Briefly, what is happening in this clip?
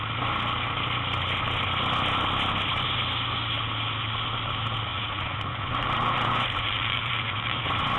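Motorcycle engine heard from the rider's own bike, pitch rising and falling with the throttle through a run of bends, over a constant rush of wind noise on the microphone.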